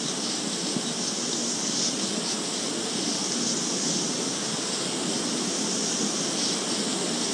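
Steady hiss and background noise of a 1970s cassette tape playing back, heard through earbuds held up to a phone's microphone.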